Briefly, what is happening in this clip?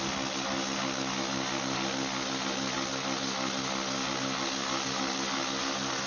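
Pressure washer running steadily, a continuous drone under the hiss of water spraying from a rotary surface cleaner onto clay roof tiles.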